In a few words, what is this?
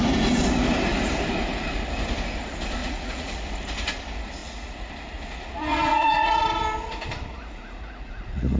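locomotive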